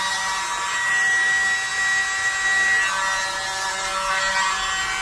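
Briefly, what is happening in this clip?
Miniature hand-held battery leaf blower running with a steady, buzzing motor whine, blowing out acrylic paint in a Dutch pour. It grows louder and softer in stretches as it is worked over the paint.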